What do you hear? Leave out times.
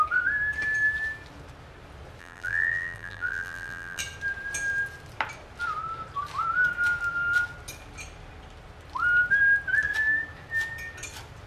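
A person whistling a slow tune, each phrase sliding up into a held note, over sharp clicks of a knife chopping on a plastic cutting board.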